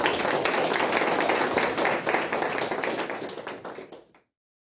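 Audience applauding, many hands clapping at once; it cuts off suddenly about four seconds in.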